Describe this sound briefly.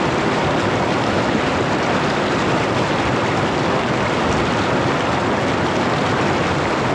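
River water rushing in a steady, even stream, unchanging throughout.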